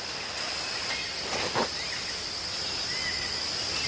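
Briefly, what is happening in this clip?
Steady high-pitched trilling of insects in grassland, with a few brief rustles of grass and clothing.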